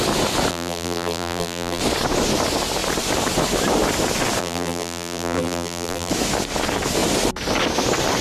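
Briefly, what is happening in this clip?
Loud, steady rush of a big waterfall in heavy flow pounding into its plunge pool, with wind buffeting the microphone.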